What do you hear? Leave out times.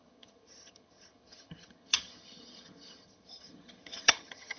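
Scattered small metal clicks and plastic rustles from a wrench, a clear bleed tube and a plastic catch cup being taken off a motorcycle clutch slave cylinder's bleed nipple.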